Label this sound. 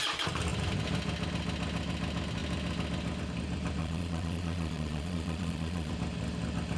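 motorcycle engine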